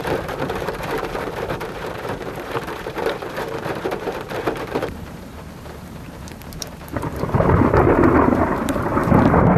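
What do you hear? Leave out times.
Thunderstorm.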